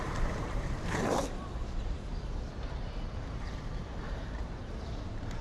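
Inline skates (Powerslide Kronos Reign, 85a wheels) rolling over city asphalt: a steady low road rumble mixed with wind on the microphone and street traffic. A brief wavering pitched sound comes about a second in.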